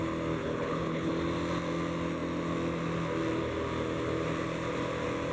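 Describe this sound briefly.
Canister vacuum cleaner running steadily with a motor hum, its tone shifting as the nozzle is pushed over the carpet.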